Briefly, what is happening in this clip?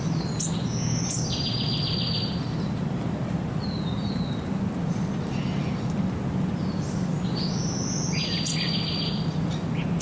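Small birds chirping.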